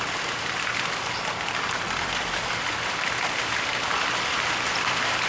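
A flock of waterbirds taking off from the water: a dense, rain-like pattering of wings and feet slapping the surface.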